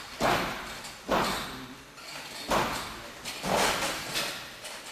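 A series of about five sharp thuds, roughly one a second, each trailing off in the hall's reverberation: wrestlers' blows and stomps landing in the corner of a boxing ring.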